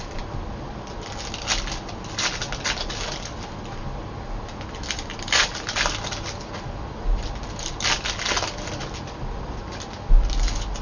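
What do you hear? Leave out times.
Foil trading-card packs being torn open by hand, the wrappers crinkling in faint, irregular short bursts.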